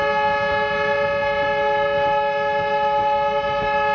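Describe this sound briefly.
Train horn held as one long, steady chord of several tones.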